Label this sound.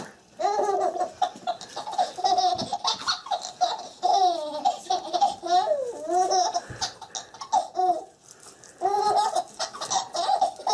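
baby laughter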